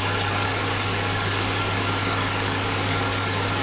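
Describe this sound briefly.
Steady low hum and fan-like hiss of background noise, with a few faint clicks as printed plastic parts are handled.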